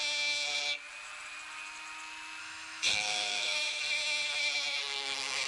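Handheld rotary tool spinning a cone-shaped grinding stone, grinding hardened filler on a plastic airsoft pistol slide. The grinding is loud for about a second, drops to the quieter steady whine of the tool running as the bit eases off, and comes back loud about three seconds in.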